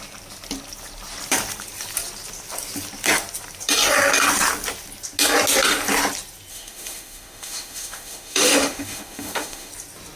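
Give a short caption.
Metal spoon stirring and scraping in a steel cooking pot, with scattered clanks of utensils and a steel lid.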